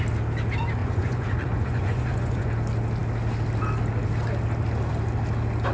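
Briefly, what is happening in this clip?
A flock of gulls calling in short, scattered cries over a steady low hum of the vessel's machinery.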